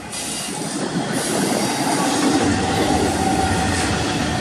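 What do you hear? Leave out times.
Intermodal freight cars (double-stack well cars and trailer-carrying spine cars) rolling past at trackside with a steady rumble and clatter of wheels on rail. Brief high-pitched squeals come now and again, a few times through the passage.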